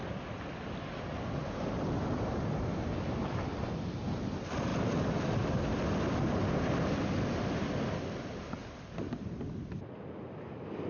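Shorebreak waves crashing and surf rushing, a dense steady wash of water noise with wind buffeting the microphone. The loudest stretch runs from about four and a half seconds in to about eight, and the sound changes abruptly twice as shots cut.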